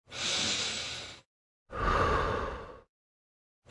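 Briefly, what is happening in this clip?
A man breathing deliberately and audibly.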